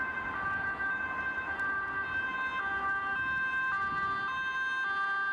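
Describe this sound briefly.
Road traffic noise with a vehicle passing, followed after about half the time by a fire service van's two-tone siren. The siren alternates steadily between two pitches and grows slightly louder as the van approaches.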